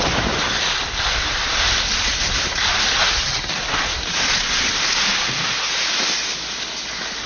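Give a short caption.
Wind rushing over a GoPro Hero 8 Black's microphone during a fast downhill run, mixed with the scraping hiss of sliding over packed snow, uneven with many short scrapes and bumps. The sound is spoiled by snow in the microphone.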